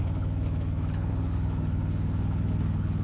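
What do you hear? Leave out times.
Can-Am side-by-side UTV engine running steadily under way over sand, heard from the cab.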